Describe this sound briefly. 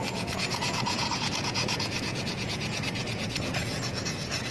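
Fine 1000-grit sandpaper rubbed by hand in straight up-and-down strokes on a Honda Beat scooter's metal gear-oil case, a soft steady scraping that rises and falls with the strokes. It is wet-and-dry sanding of the dirty case, ready for metal polish.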